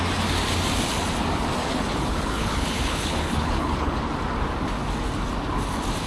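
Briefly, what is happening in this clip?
Street traffic.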